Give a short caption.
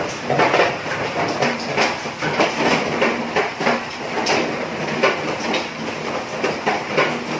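Soda and oyster-sauce braising liquid boiling hard in a frying pan around a whole chicken, a dense, irregular bubbling and popping as the sauce reduces and thickens.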